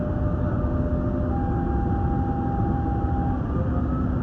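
Dubai Metro train running, heard inside the carriage: a steady rumble of wheels on rails with the whine of the electric traction equipment. One whining tone rises slowly in pitch toward the end as the train gathers speed after leaving the station.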